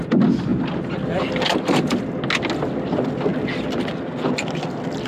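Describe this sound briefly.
Water splashing and lapping around a small plywood sailing skiff, with occasional knocks from gear moving in the boat.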